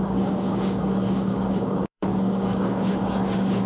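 Round applicator pad rubbing cream conditioner into an eel-skin wallet: faint, soft repeated swishing strokes, over a steady low hum. The audio cuts out for an instant about two seconds in.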